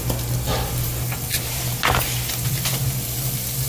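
Chopped red onion chunks tumbling off a plate into a frying pan of potatoes in hot oil, with a faint sizzle of the oil, then a sharp clack a little over one and a half seconds in. A steady low hum runs underneath.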